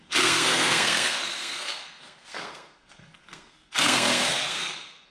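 Cordless drill spinning out valve cover bolts on an LS 4.8 engine, in two runs: one of about a second and a half with a rising whine, and a shorter one about three and a half seconds in.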